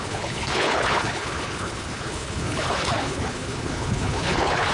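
Small waves lapping on a lake shore, three soft washes about two seconds apart.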